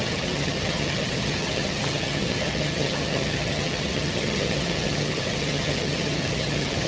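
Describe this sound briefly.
Water falling over a low stone dam: a steady, even rush that holds unchanged throughout.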